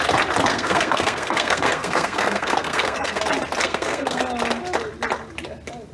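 Congregation applauding: many hands clapping together with a few voices among them, dying away about five to six seconds in.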